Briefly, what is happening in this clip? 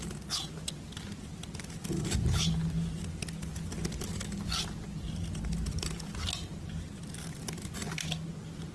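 Utility knife blade carving thin curls off a bar of soap: irregular crisp scraping crackles, with a few sharper snaps among them.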